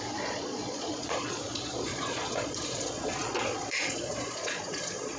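Chopped garlic and whole spices sizzling gently in hot ghee in a nonstick pot, a steady hiss. A wooden spatula stirs and knocks against the pan, with one sharp knock about four seconds in.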